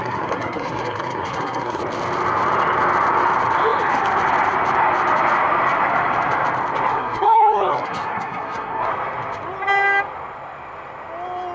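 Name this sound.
car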